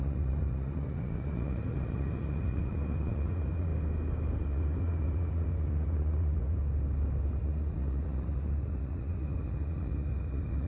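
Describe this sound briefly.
Triumph Sprint GT's three-cylinder engine running under way, with wind rushing past.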